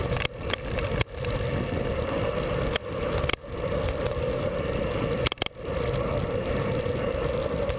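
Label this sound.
wind noise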